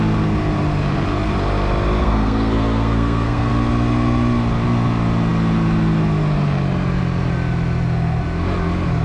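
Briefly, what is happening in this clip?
Suzuki GSX-R150's single-cylinder engine running under way.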